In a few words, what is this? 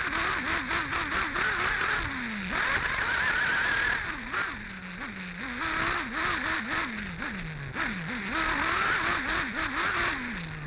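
RC nitro engine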